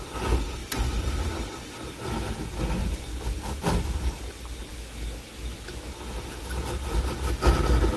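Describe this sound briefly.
A shoe being pressed and handled on a lever-operated sole press: a few sharp knocks and clicks over a low steady hum.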